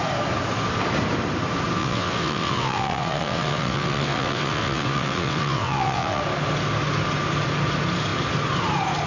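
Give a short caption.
Steady industrial roar of a blast furnace cast house during tapping.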